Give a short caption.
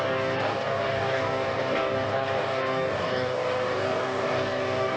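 Hitachi Kiesel KMC520 high-reach demolition excavator running steadily under working load, a constant engine and hydraulic hum with several steady pitched tones, broken by a few faint knocks from concrete being broken away.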